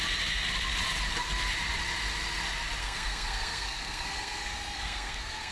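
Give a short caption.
Kart engine running hard around a circuit.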